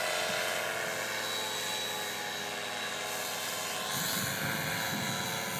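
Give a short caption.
Paramotor engine and propeller droning steadily as the powered paraglider flies over.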